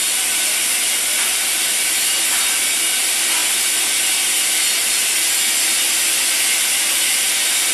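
Welding arc on a stainless steel pipe joint, a steady, even hiss with no break.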